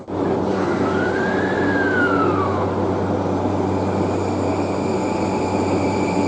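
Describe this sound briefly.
Electric train running at a station: steady running noise over a low hum.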